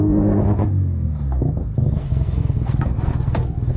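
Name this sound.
car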